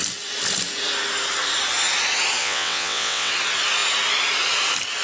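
Vacuum cleaner running steadily with a loud hiss of rushing air, with a few dull bumps near the start and again near the end.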